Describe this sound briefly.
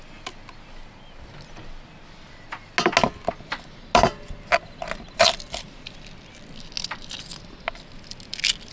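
Boiled chicken eggs being cracked on a hard tray.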